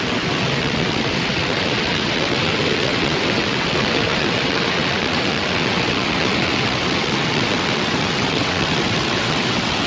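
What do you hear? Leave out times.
A swollen river in flood, its muddy brown water rushing past in a loud, steady wash of noise.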